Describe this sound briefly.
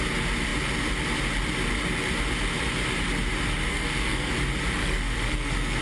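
Steady rush of wind across the microphone over the drone of a single-engine light plane's propeller engine in flight.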